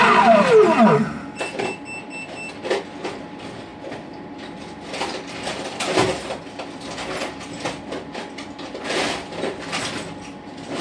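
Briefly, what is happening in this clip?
Brushless electric hub motor driven by a Kelly KBS48101X controller.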